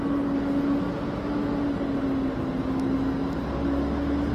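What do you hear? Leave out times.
Greater Anglia Class 755 train standing at the platform, its power equipment running with a steady hum that slowly drops in pitch.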